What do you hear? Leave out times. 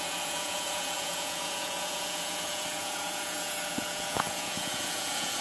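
CNC-converted Precision Matthews PM-25MV benchtop mill slotting a block of plastic: the spindle and end mill run steadily through the cut.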